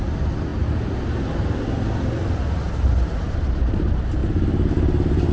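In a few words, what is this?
motor scooter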